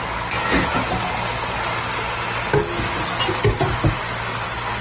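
Metal spoon knocking and scraping against a frying pan while cut bodi beans and sliced potatoes are stirred, over a steady sizzle of frying. The loudest knocks fall about two and a half seconds in and again about a second later.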